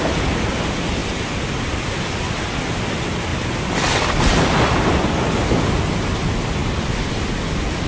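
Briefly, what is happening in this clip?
Storm at sea: a steady roar of wind, rain and surf.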